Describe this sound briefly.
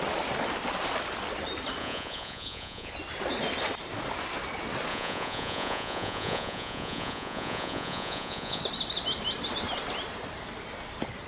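Wild birds chirping over a steady outdoor background hiss.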